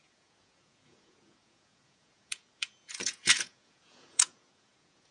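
Sharp clicks and brief handling rattle as the 12 V charger's barrel plug is pulled from a homemade relay power-bank board: two quick clicks, a short clattering burst, then one last sharp click.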